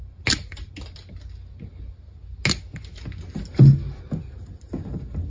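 Small flush cutters snipping the excess copper conductor ends of a Cat8 cable flush with the RJ45 plug's wire guide: four short, sharp snips spaced unevenly, the third with a heavier thud.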